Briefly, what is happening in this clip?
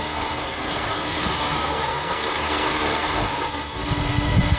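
Radio-controlled scale Alouette helicopter in flight: its motor and rotor keep up a steady whine with a high hiss. Irregular low rumbles of wind on the microphone come and go.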